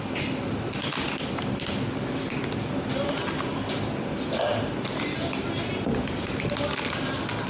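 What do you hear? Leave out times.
Plastic Rubik's cube being twisted by hand: faint, irregular clicks as its layers turn and snap into place.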